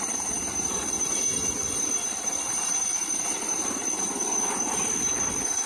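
Two helicopters flying low overhead, giving a steady rapid chop of rotor blades together with engine noise.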